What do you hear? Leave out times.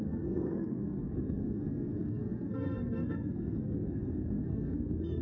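Quad bike engines running at low speed in a slow convoy, with short horn toots several times.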